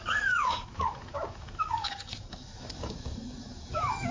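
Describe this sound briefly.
Red toy poodle puppy, 50 days old, whimpering in a series of short, high-pitched squeaks that fall in pitch.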